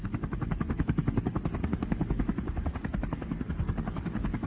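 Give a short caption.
Helicopter in flight, heard from inside the cabin: the steady, rapid beat of the main rotor over the drone of the engine.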